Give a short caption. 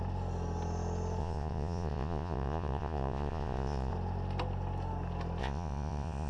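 Takeuchi TB014 mini excavator's diesel engine running steadily with a hydraulic whine.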